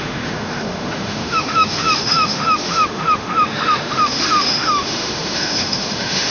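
Pied stilt giving a run of short, yapping calls, about three a second for some three seconds. A single sharp click near the end.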